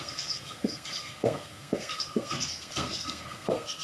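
Marker pen writing on a whiteboard: faint strokes with a handful of short, sharp taps as the tip meets the board.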